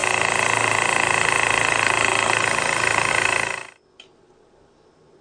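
Small electric lapidary trim saw running, its wet diamond blade grinding through a small, porous creek rock, with a steady motor hum under the cutting noise. The sound cuts off suddenly about three and a half seconds in.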